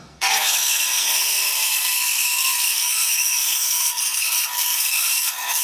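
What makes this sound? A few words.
bandsaw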